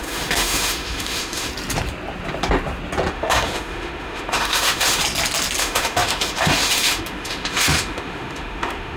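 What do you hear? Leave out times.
Foil trading-card pack wrappers crinkling and crackling as the packs are handled, with scattered sharp taps and clicks.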